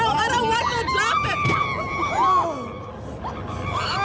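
Several riders on a fairground ride screaming and shrieking over one another, high-pitched, with one long held scream through the middle.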